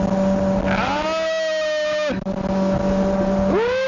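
Motorboat engine running steadily with a constant hum. Twice over it comes a drawn-out pitched tone, about a second and a half long, that rises, holds level and falls away.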